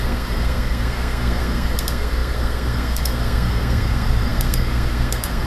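Computer mouse button clicking: about six short press-and-release clicks at irregular intervals, over a steady low hum.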